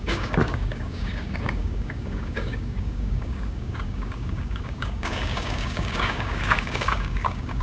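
Typing test on a new Royal Kludge mechanical keyboard with red linear switches: scattered key clicks at first, then quicker, steadier typing over the last few seconds.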